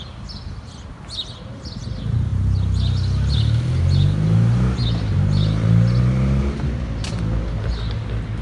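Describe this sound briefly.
A car drives past.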